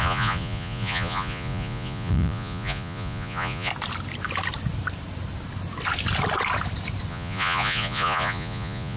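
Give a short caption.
Hands and feet splashing and sloshing in shallow muddy water, in irregular bursts, as the pool bottom is groped by hand for fish.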